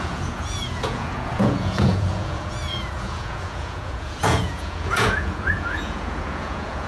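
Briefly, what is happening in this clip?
Kittens mewing in short high squeaks.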